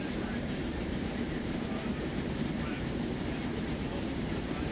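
PCC streetcar running along its track, heard from inside the cab: a steady rumble of steel wheels on rail and the car's running gear.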